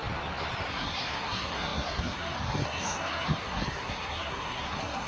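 Outdoor field ambience: a steady hiss with an uneven low rumble, and birds chirping faintly through the middle.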